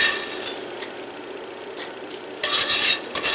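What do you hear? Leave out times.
Silicone spatula scraping buttered cracker crumbs across a nonstick pan and onto a casserole, in two stretches.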